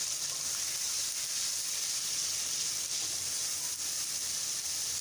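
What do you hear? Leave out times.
Ginger-garlic paste sizzling in hot oil in a karahi while a spatula stirs it: a steady, even hiss.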